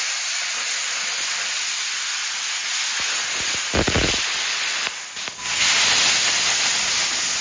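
BestArc BTC500DP plasma cutter torch cutting through a steel bar: a steady, loud hiss of the plasma arc and its compressed air. A low thump comes about four seconds in, and the hiss drops out briefly about five and a half seconds in.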